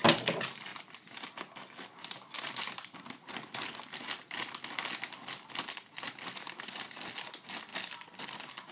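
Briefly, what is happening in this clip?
White plastic mailer bag crinkling and crackling as it is handled and cut open, in irregular bursts.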